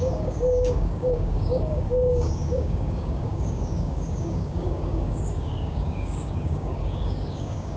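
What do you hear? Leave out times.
Garden birdsong.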